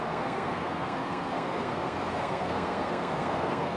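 Steady low rumble and hiss of a fishing trawler's diesel engine running as the vessel pulls slowly away from the dock.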